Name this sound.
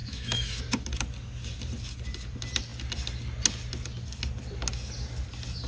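hand tools and parts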